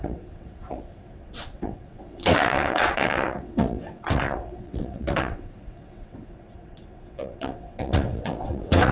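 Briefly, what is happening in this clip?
Foosball table: scattered sharp knocks and thuds of the ball and rods striking the table, a few of them much louder than the rest, over a faint steady hum.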